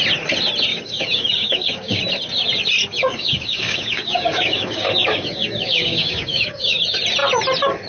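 A flock of young chicks peeping continuously, many short high calls sliding down in pitch, with a few lower clucks from adult chickens mixed in.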